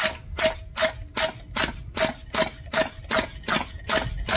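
MWS-style gas blowback airsoft rifle firing about a dozen semi-automatic shots at a steady pace of roughly two and a half a second, each a sharp crack with a short metallic ring: a string fired through a chronograph to measure its FPS.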